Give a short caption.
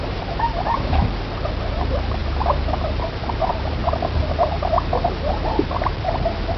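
Guinea pigs making many short, quick squeaks and chirps, with light scuffling.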